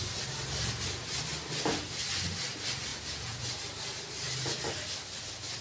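Whiteboard eraser rubbing across a whiteboard in repeated wiping strokes, faint, with one sharp knock about two seconds in.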